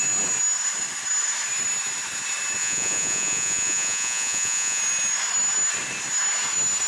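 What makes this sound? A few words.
angle grinder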